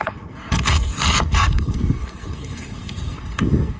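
Kitchen knife slicing through a peeled onion onto a wooden cutting board: two drawn, scraping cuts about a second in.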